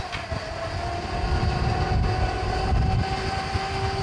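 Tow truck's hydraulic wheel-lift running as the lift arm is raised: a steady pump whine over the low rumble of the truck's 351 Cleveland V8, with a lower steady tone joining about three seconds in.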